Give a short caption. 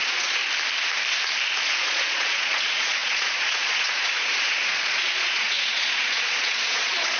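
A crowd clapping continuously in a long, steady round of applause.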